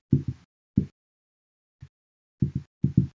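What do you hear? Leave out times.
Marker strokes on a glass lightboard: a string of short, separate taps and scrapes in little clusters as tick marks and labels are drawn along an axis.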